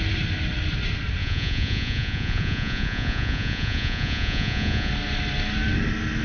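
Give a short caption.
2003 Ski-Doo MXZ 600's Rotax two-stroke engine under way.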